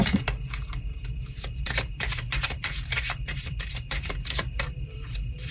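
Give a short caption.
A deck of oracle cards being shuffled by hand: quick, irregular clicks of cards slipping against each other.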